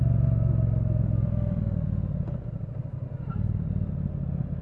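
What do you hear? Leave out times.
Triumph Bonneville T100 parallel-twin engine and exhaust heard from on board while riding, its note repeatedly climbing and falling as the bike accelerates and slows.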